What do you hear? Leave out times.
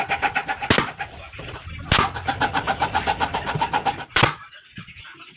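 Kodenki pneumatic nail gun firing nails into wooden box panels: four sharp shots at uneven intervals.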